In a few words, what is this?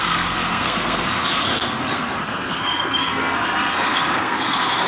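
car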